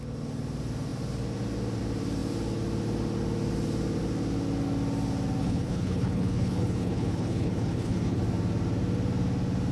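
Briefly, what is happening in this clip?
Seibu 2000 series electric train running, heard loud from inside the car directly above its HB-2000 underfloor unit: a steady mechanical running hum with several low tones.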